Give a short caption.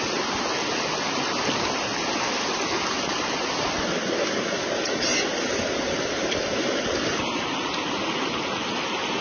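A steady rushing noise like running water.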